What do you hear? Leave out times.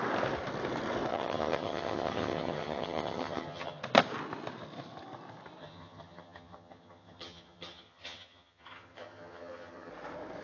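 Skateboard wheels rolling over concrete paving slabs.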